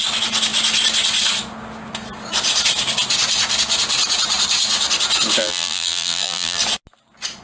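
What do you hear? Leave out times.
Coarse sandpaper rubbed by hand over rusty steel pliers, scrubbing off surface rust in quick back-and-forth strokes.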